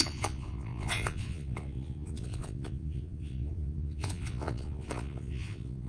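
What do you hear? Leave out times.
Wooden toy train track pieces and small toy cars clacking and knocking as they are handled, in irregular short clicks, a few louder than the rest, over a low steady hum.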